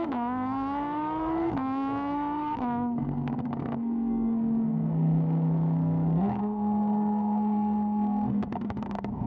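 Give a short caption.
Lamborghini Huracán LP610-4's 5.2-litre V10 through the optional racing exhaust in Sport mode, bypass valve open. Quick throttle blips whose pitch shoots up and falls away.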